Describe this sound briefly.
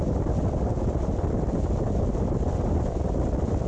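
Steady road and wind noise from a car driving at a constant pace, a low even rumble that does not change.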